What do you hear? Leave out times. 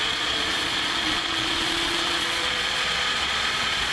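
Open-cockpit race car's engine at racing speed, heard from on board: its pitch climbs through each gear and drops back at each upshift, over a steady rush of wind and mechanical noise.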